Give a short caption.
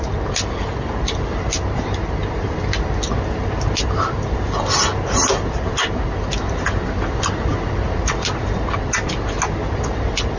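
Scissors cutting grilled squid.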